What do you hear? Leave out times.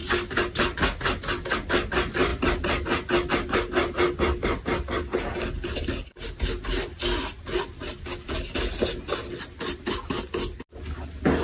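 Horsehair brush stroked quickly back and forth over a leather handbag.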